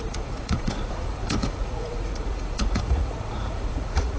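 Light, sharp clicks at a computer, about nine of them at irregular intervals, the loudest about one and a half seconds in, near three seconds and just before the end: the game being stepped through move by move. A low steady hum lies underneath.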